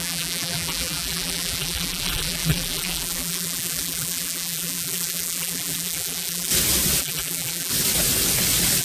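Chicken chops sizzling steadily on a hot flat-top teppanyaki griddle, a dense hiss like rain, with a light knock about two and a half seconds in.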